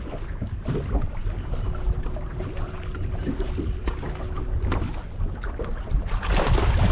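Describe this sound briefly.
Wind buffeting the microphone and water lapping against a bass boat's hull as a low, steady rumble with small ticks.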